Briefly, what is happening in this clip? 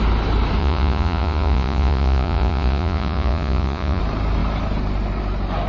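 Swaraj 744 FE 4x4 tractor's three-cylinder diesel engine running steadily as the tractor drives through deep paddy-field mud.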